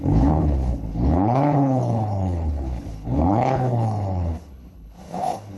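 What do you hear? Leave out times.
Mazda CX-5's four-cylinder engine being revved again and again through an aftermarket valved catback exhaust with the valve open in 'racing sound' mode. Each rev rises and falls in pitch.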